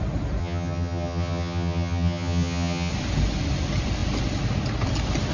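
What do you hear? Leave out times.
Spray jets of a touchless automatic car wash hitting the car, heard from inside the cabin.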